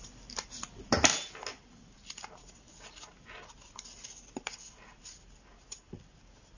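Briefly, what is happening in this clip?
A sheet of 80 g/m² printer paper being folded and creased by hand: faint scattered crinkles and small taps.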